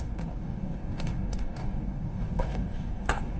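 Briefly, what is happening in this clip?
Scattered clicks and crinkles of aluminium foil and a metal spoon as a creamy topping is spread by hand over halved lobsters.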